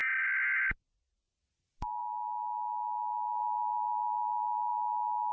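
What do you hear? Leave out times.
Emergency Alert System tones announcing a severe thunderstorm warning: three short bursts of screechy SAME header data.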